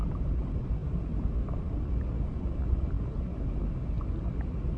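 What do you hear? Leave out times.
Underwater ambience: a steady deep rumble with faint small ticks scattered through it.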